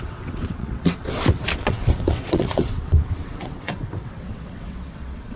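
Scattered light clicks and a few soft knocks of something being handled, most of them in the first four seconds, the loudest a dull knock about three seconds in.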